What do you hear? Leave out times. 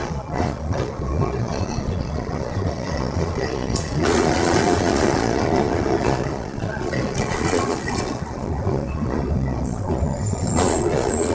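A Calcutta Tramways tram car running along its street track, heard from inside the moving car: a steady rumble of steel wheels on the rails with occasional clatter.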